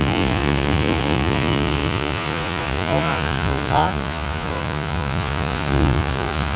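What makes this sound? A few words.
rain and traffic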